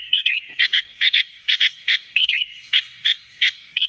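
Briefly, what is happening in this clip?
Sooty-headed bulbul (kutilang) singing continuously: a dense run of quick chirps and short whistled phrases with hardly a pause.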